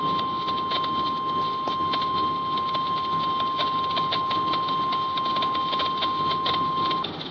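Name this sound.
weather radio alarm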